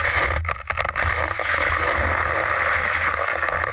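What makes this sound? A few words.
skiing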